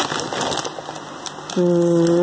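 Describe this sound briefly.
Plastic bag crinkling as jewellery is handled.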